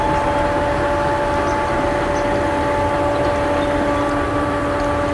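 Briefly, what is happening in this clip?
Freight train of empty tank cars rolling past: a steady rumble of steel wheels on rail, with a few steady ringing tones held over it.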